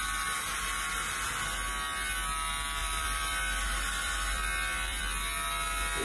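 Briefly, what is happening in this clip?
Electric hair clippers buzzing steadily as they shave a head down to stubble.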